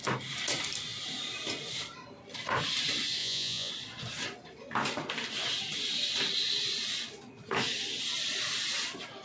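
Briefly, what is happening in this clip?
Plastic squeegee rubbing and scraping over a self-adhesive vinyl sheet as it is pressed flat onto a kitchen counter, in repeated hissy strokes with scattered sharp clicks and knocks.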